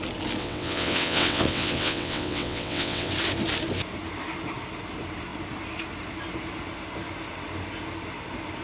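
Running noise inside a sleeper train carriage: a steady rumble with a low hum. About four seconds in the sound turns abruptly duller and quieter, and a single sharp click comes about two seconds later.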